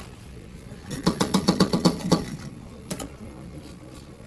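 Toy claw crane machine running as the claw is moved and dropped: a rapid, rhythmic mechanical buzz of about nine pulses a second for a little over a second, then a few separate clicks near the end.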